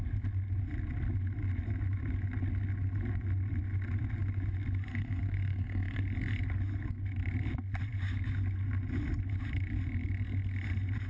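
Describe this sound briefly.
Steady low rumble of a cyclocross bike riding a dirt singletrack, heard through a bike-mounted action camera: tyre, frame and wind noise shaking the camera, with a few sharp knocks from bumps in the trail.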